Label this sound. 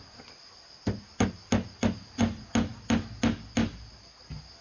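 hammer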